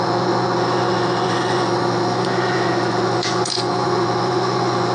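A metal utensil clinks against a glass mixing bowl about three and a half seconds in, one quick clink and then a quick pair, as it is let go in the bowl. A steady electrical hum runs underneath.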